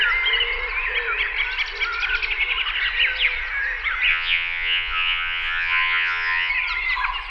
Warburg Nature Reserve, Henley-on-Thames, UK - Before the Dawn Chorus and beyond. Part 1
I made a similar recording in the same spot a year ago and wanted to compare the two bearing in mind the C19 lockdown. There are hardly any planes and the roads are a lot quieter. Sony M10